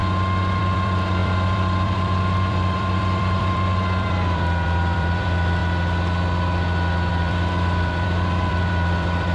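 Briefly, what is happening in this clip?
Oliver 77 tractor's six-cylinder engine running steadily under load while pulling a plow.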